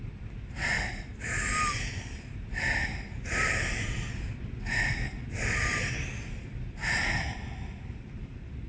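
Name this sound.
breathing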